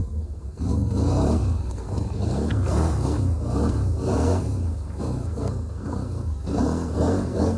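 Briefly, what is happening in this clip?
Can-Am 1000 ATV's V-twin engine running under way, its pitch rising and falling with the throttle.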